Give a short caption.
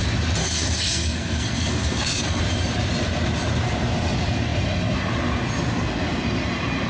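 Florida East Coast Railway freight cars rolling past at a grade crossing: a steady, loud rumble of steel wheels on rail, with irregular clanks and clicks through the first two-thirds. A thin, high, steady squeal comes in later on.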